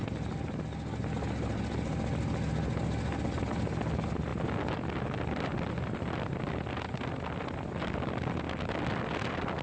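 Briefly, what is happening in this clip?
Dune buggy engine running as it drives over sand, with wind buffeting the microphone.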